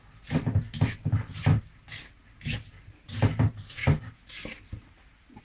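Spatula stirring and scraping crumbly shortcrust tart dough in a stainless steel mixing bowl: a run of short scrapes and knocks, about two a second, dying away near the end.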